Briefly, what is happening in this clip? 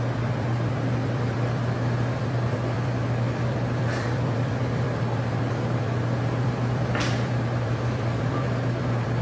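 Steady low mechanical hum, with a few faint sharp clicks.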